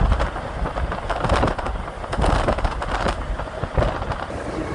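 Wind buffeting an outdoor microphone: an uneven low rumble with gusty surges and no clear tone.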